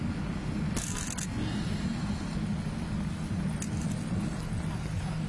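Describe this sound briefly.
Loud, steady rumble of riding a bicycle along a busy city street with car traffic, picked up by the small built-in microphone of a 2002 Sony Clie handheld.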